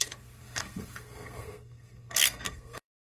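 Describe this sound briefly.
Socket ratchet wrench being worked on a hex bolt through a metal bracket to loosen it: a few short metallic clicks and scrapes.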